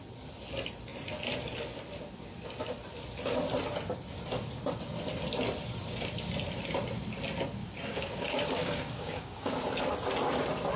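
Harbor Freight wheeled magnetic sweeper rolling and rattling over a concrete driveway, with irregular clicks and clatter that grow louder toward the end as it comes close.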